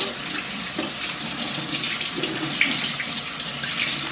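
Water running steadily from a tap into a sink while hands are washed under it.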